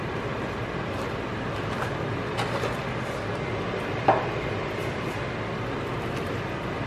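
Kitchen handling sounds: a few light knocks of a spoon and mug against foil pans and a pot, the loudest about halfway through, over a steady background hiss.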